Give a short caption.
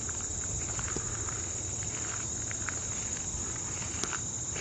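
Steady high-pitched chorus of crickets and other late-summer insects.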